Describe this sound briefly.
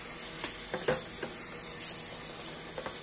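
Gas brazing torch flame hissing steadily while brazing a fridge compressor's copper lines.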